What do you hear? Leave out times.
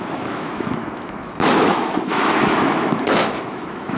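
El Gato salute cakes firing: tube after tube launches a shell that bursts with a sharp bang.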